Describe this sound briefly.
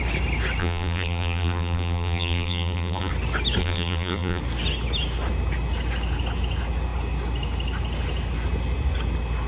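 French bulldog puppies playing and wrestling, with small squeaks and grunts.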